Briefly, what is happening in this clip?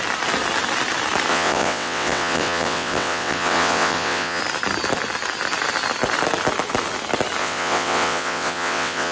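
Fireworks going off overhead: a dense, continuous crackling with many sharp pops, bunched into several loud clusters.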